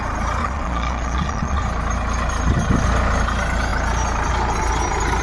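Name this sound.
tractor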